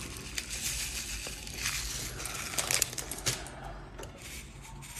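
Small plastic bag crinkling softly as diamond-painting drills are tipped out of it into a 3D-printed plastic tray, with a few light clicks of the drills landing.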